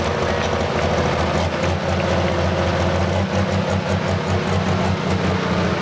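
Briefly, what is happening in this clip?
Diesel engine of a John Deere 8520 pulling tractor running at low, steady revs through an open exhaust stack as the tractor rolls slowly past.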